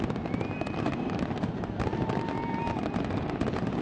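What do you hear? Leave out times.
Large aerial fireworks display: a dense, unbroken barrage of shell bursts and crackling, with a few short high whistles heard over it.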